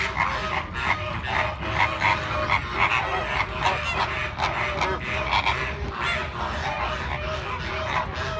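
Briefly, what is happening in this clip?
A flock of flamingos calling, many birds at once: a dense, unbroken chatter of short, overlapping calls.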